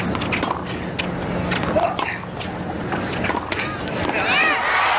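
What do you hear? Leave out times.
Tennis rally on an indoor court: the sharp pops of the ball off the rackets and the court.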